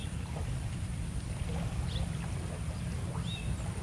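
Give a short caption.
Riverbank ambience: a steady low rumble with scattered faint bird chirps and a thin, steady high-pitched tone throughout.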